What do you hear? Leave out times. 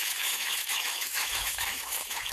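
Border Collie puppy pawing and digging at a shallow muddy puddle in wet gravel: repeated splashes and sloshes of water with gritty scrapes of paws on stones.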